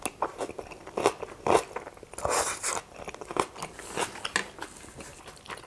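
Close-miked eating sounds: noodles slurped in and chewed, with repeated wet mouth clicks and smacks and a few louder slurping bursts.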